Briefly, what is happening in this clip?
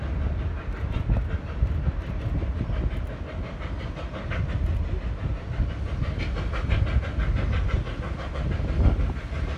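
Steam locomotive working a train.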